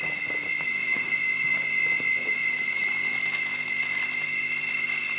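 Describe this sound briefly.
Background score of steady held high tones over a low drone.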